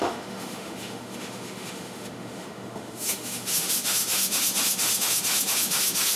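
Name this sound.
spice shaker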